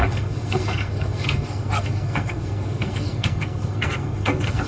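A fork pricking holes in a pressed-out pizza base on a baking tray, docking the dough so it does not puff up. It makes light, irregular taps and clicks, about ten in all.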